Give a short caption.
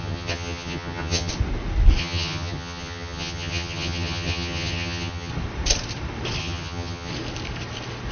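Soft rustling of disposable gloved hands working a soft cookie dough, scooping it from a bowl and rolling it into balls.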